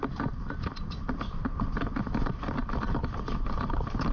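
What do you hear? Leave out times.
Hoofbeats of a ridden pony moving along a track.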